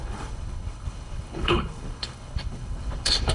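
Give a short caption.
Scattered metal clinks and knocks as a brake rotor and caliper are fitted back onto a Toyota Corolla's front wheel hub.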